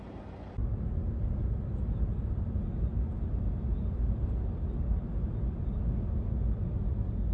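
Steady low rumble of a truck's engine and tyres heard from inside the cab while driving on the highway, starting about half a second in; before it, a short stretch of softer open-air noise.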